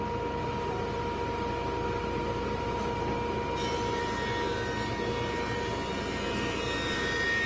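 A Grizzly 15-inch thickness planer runs steadily with its dust collection, planing a glued-up hardwood panel, and holds a constant whine throughout. About halfway in the cutting turns brighter and harsher.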